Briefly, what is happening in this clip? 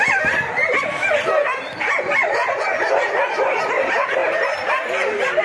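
Many dogs barking and yelping at once, an unbroken chorus.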